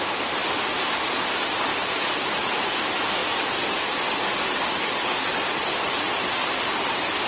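Steady rain falling: an even, unbroken hiss with no thunder or distinct drops.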